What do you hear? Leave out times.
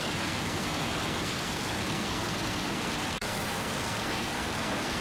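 Sawmill machinery running, a spinning saw blade and a chip conveyor among it: a loud, steady, dense rushing noise.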